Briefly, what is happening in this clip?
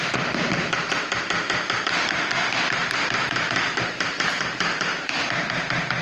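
A kitchen knife chopping gourd on a plastic cutting board.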